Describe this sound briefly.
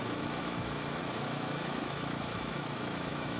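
A small engine running steadily, a constant drone with many steady tones and a slowly sweeping, hollow quality in its low end.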